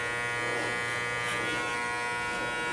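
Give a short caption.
Electric hair clippers running with a steady buzz while trimming a mannequin's beard freehand.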